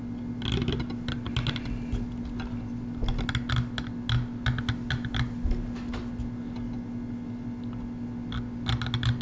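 Steel carving knife cutting and chipping a stone seal: irregular small clicks and scrapes in clusters, thinning out for a couple of seconds before picking up again near the end. A steady low hum runs underneath.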